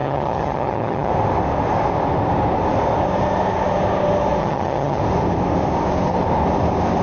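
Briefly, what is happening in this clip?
Interior running noise of an SMRT C151 metro train travelling through a tunnel: a loud, steady roar of wheels on rail and running gear.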